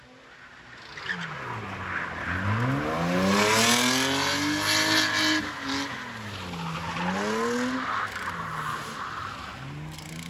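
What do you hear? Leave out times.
BMW E36 320i's straight-six engine revving up and down again and again as the car drifts, with long stretches of tyre squeal.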